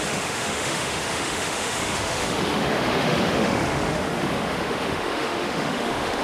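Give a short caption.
Rushing whitewater of river rapids around an inflatable kayak.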